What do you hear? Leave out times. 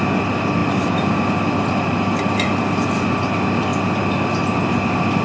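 Steady background hiss with a faint high hum.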